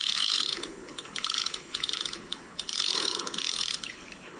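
Fishing reel clicking in quick ratcheting runs that stop and start, with a hooked carp on the line. The runs come at the start, briefly about one and a half seconds in, and again around two and a half to three and a half seconds in.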